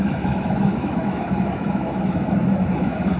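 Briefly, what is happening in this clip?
Diesel engine of a crawler rotary piling rig running steadily under load while it drills a pile bore.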